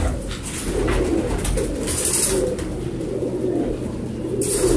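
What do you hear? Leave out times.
A loft full of domestic pigeons cooing together in a continuous low, warbling chorus, broken several times by short loud rustling bursts of noise.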